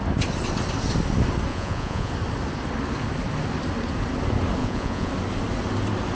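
Road traffic: cars driving by with a steady low hum of engines and tyres.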